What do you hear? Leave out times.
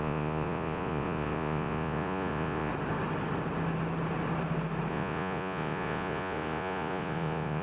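Class 222 Meridian diesel multiple unit pulling out, its underfloor Cummins diesel engines running loud and steady under power, with a steady low engine tone that shifts slightly in pitch now and then.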